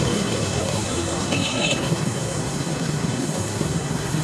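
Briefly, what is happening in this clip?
Steady hiss of a compressed-air spray-paint gun, with an air compressor running, as red paint is sprayed onto a motorcycle fuel tank.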